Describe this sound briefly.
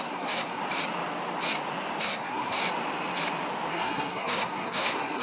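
Aerosol can of gold brake caliper paint spraying a first light coat onto a primed brake caliper.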